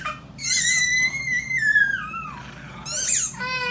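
A long high-pitched squeal that drops in pitch at its end, then a toddler starting to cry near the end.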